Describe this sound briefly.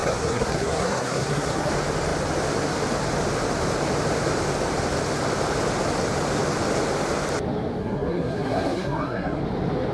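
Steady rush of wind on the microphone and churning wake water from a moving ferry, over a low steady hum from the ship's engines.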